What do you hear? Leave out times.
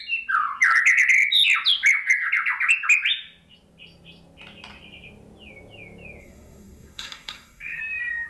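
White-rumped shama (murai batu) singing in loud bursts of rapid whistled and harsh notes.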